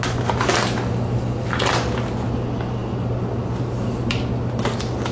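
A snack bag crinkling as it is held to the face, with a couple of short sniffs into its opening, about a half and one and a half seconds in, and a few fainter rustles later, over a low steady hum.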